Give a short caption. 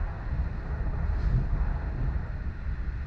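A passenger train running at speed, heard from inside the carriage: a steady rumble of the wheels on the track with a rushing hiss of wind.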